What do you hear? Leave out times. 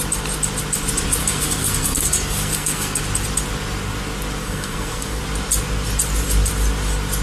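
Curved grooming scissors snipping fur at a Pomeranian's ear tip: light, quick clicks in small clusters. A steady low hum runs underneath.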